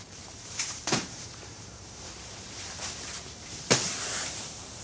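Two sharp thumps about three seconds apart, with faint rustling and a light tap between them, as a man handles a pillow and climbs into bed.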